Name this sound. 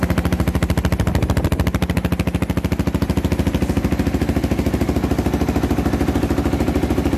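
motorcycle exhaust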